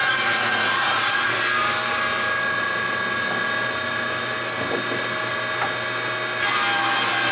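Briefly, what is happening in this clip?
Table saw running steadily while used wooden deck boards are ripped lengthwise into balusters. About four cuts: the blade's noise grows loud and hissy as each board goes through, and between cuts only the motor hum of the freely spinning saw is left.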